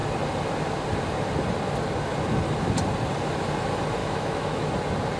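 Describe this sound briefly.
Steady running noise of a passenger train rolling along the rails, heard from on board.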